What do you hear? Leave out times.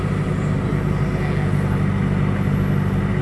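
JCB backhoe loader's diesel engine running steadily under hydraulic load as the backhoe arm digs soil and swings to load a tipper truck.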